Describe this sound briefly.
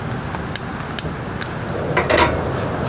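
Camp-cooking handling sounds: scattered clinks and knocks of small metal cookware and lids set down on a metal camp table, over a steady background hiss.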